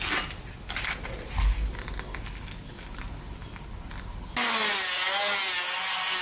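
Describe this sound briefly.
A few faint clicks.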